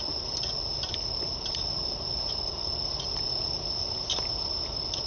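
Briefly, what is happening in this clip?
Crickets singing one steady, unbroken high trill, with a few scattered light clicks and taps.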